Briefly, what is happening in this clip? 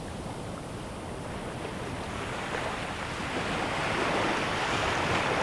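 Small, calm sea waves breaking and washing up a sandy beach.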